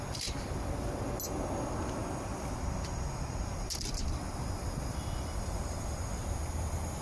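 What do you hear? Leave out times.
Low steady rumble of a distant jet airliner.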